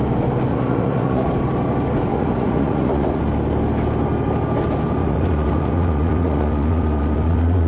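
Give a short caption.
Kanto Railway Joso Line diesel railcar running along the line, heard from inside the car: a steady low engine drone with wheel and track noise.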